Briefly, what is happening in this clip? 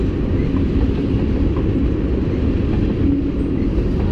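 Freight train cars, tank cars and covered hoppers, rolling steadily past on the rails: a continuous loud rumble and rattle of wheels on track.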